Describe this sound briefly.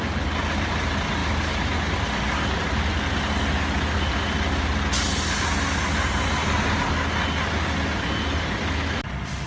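Heavy diesel truck engines running: first loud and hard.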